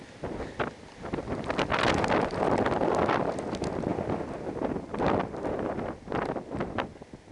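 Storm-force gusting wind buffeting a helmet-mounted camera's microphone, with heavy rain falling, in loud irregular surges and brief lulls shortly after the start and just before the end.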